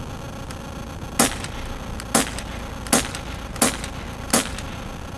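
Crosman P10 Phantom CO2-powered .177 BB pistol fired five times: five sharp cracks, each with a short tail, roughly a second apart.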